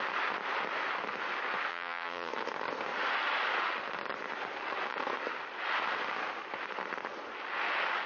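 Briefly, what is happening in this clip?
Fireworks finale.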